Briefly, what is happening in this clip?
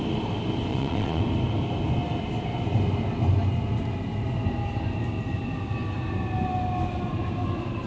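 Siemens-Adtranz Type A1 metro train's GTO-VVVF traction inverter and motors whining over the rumble of wheels on rail, heard from inside the car. The whine falls steadily in pitch as the train brakes into a station.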